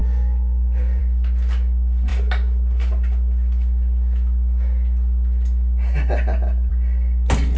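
Steady electrical hum from a plugged-in electric guitar rig with the strings left unplayed, with a few light clicks and knocks as the guitar is handled, and one sharper knock near the end as it is set down on its stand.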